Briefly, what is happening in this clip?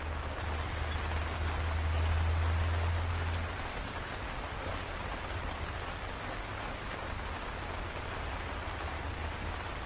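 Steady rain falling, an even hiss dotted with the ticks of single drops.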